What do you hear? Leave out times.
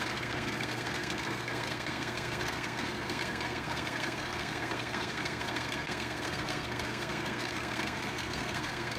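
Logan 10-inch metal lathe running steadily at reduced speed, its motor and gear drive humming evenly while the spindle turns an aluminum workpiece for an internal thread-cutting pass with a boring bar. One brief click sounds late on.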